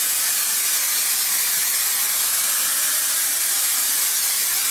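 Aerosol can of permethrin insect spray held down in one continuous, steady hiss, misting a cloth.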